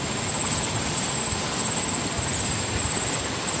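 Steady, faint insect chorus: a continuous high-pitched whine over a low background hiss.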